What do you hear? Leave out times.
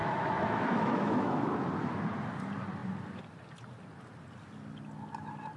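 A vehicle passing by.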